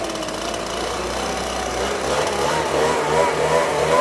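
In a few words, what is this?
leaf blower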